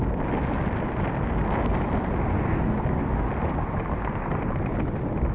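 Wind buffeting the microphone of a camera riding on a moving bicycle: a steady rush with heavy, uneven low rumble.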